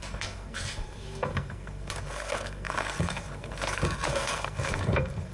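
Crinkling and rustling of packaging being handled, with small scattered clicks and taps.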